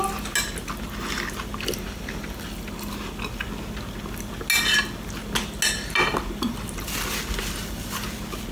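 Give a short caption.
People eating at a table.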